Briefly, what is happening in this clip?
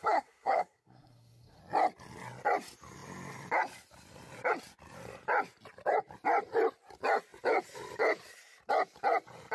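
Tibetan mastiffs barking in deep, aggressive bouts.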